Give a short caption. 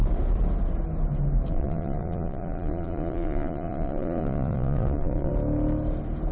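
C8 Corvette's 6.2-litre LT2 V8 at full throttle in fourth gear, its pitch slowly climbing.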